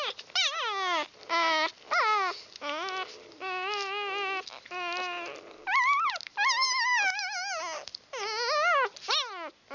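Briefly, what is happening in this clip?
Young Labrador puppy whining in a long run of high calls that slide up and down in pitch, some held with a wavering warble, like singing.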